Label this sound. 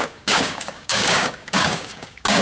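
concrete mixing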